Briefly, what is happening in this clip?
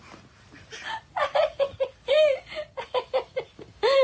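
Laughter: runs of short giggles and chuckles coming in bursts with brief pauses between them.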